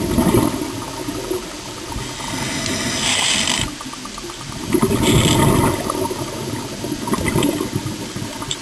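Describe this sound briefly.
Scuba regulator breathing heard underwater.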